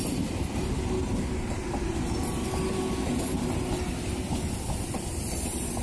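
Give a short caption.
Frecciarossa 1000 high-speed electric train rolling slowly past at close range, with a steady hum under the noise of the wheels on the rails.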